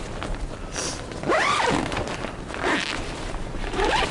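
Dome tent door zipper being pulled open in three short strokes; the second, about one and a half seconds in, is the longest and loudest.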